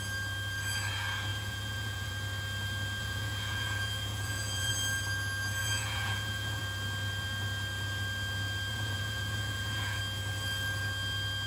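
Table saw running steadily with a hum and a high whine. A few faint, short swishes come and go as a small hardwood tenon piece is fed past the blade.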